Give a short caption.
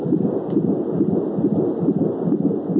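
Home fetal doppler sounding through a Bluetooth speaker: fast, even whooshing pulses of an unborn baby's heartbeat.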